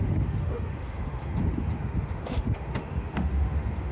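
Wind rumbling on the microphone, with a few light clicks about two and a half to three and a half seconds in as the car's driver door is unlatched and swung open.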